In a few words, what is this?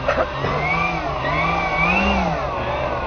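RC airplane motor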